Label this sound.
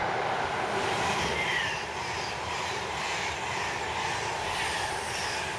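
train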